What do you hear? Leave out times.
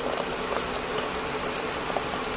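Egg omelette sizzling and bubbling in a frying pan on an induction cooktop, with small scattered crackles over a steady hum from the cooktop.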